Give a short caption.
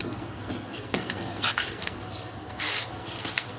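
National washing machine motor humming steadily without turning, with intermittent clattering knocks. The owner traces the hum to a burst, burnt-out motor capacitor.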